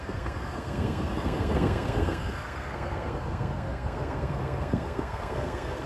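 Wind rushing over the microphone of a moving motorcycle, with the motorcycle running beneath it, steady throughout.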